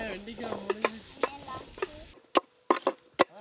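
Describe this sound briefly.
Outdoor background with faint voices.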